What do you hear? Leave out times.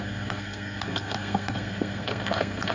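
Scattered light clicks and short rustles, as of small movements over plastic bags and paper, over a faint steady electrical hum.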